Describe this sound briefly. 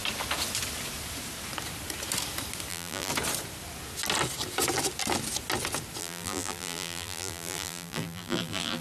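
Bamboo poles and cut bamboo sections being handled and lashed onto an arched frame: scattered light clicks, taps and rustles.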